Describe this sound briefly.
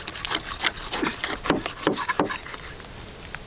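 Large knife cutting and hacking through the flesh and cartilage of a big eagle ray: irregular sharp cuts and cracks in two bouts.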